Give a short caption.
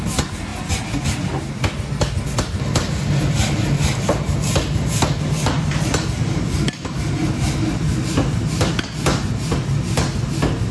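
Repeated sledgehammer blows on a red-hot steel bar lying on the ground, sharp metal strikes over a steady low hum.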